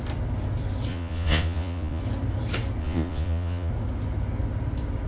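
Steady low hum, with a couple of light clicks about one and two and a half seconds in.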